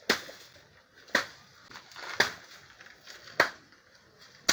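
Five sharp knocks, evenly spaced about one a second, over faint background hiss.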